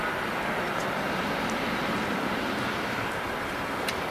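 Jet engine noise of an Airbus A320-200 climbing away after takeoff, heard from the ground as a steady, even rush of sound.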